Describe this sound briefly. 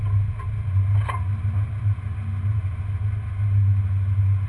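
1994 Ford Bronco engine running steadily, heard from under the chassis while the truck drives off-road over sand, with scattered clicks and knocks.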